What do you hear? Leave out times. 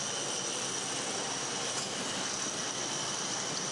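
Combat robots' motors making a steady loud mechanical whine and rushing noise.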